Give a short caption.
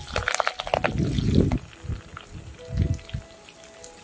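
Garlic and curry leaves crackling and spitting in hot oil in a clay pot as they are stirred with a spoon.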